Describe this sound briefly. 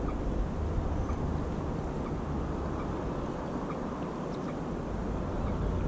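Steady low outdoor rumble, with faint short chirps of small birds now and then.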